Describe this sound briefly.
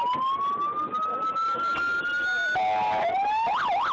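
Loud emergency-vehicle siren. It begins as a slow wail rising in pitch.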